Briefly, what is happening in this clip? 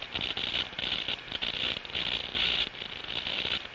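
Mine detector sweeping for metal.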